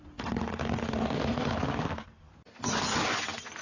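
Car tyre rolling over hard, crunchy biscuits: a dense crackling crunch lasting about two seconds. A little later a glass container bursts under the tyre with a sudden loud shatter and tinkle of breaking glass that fades over a second or so.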